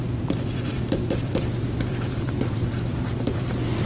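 Stylus writing on a tablet screen: about half a dozen faint, scattered taps and clicks of the pen tip over a steady low hum.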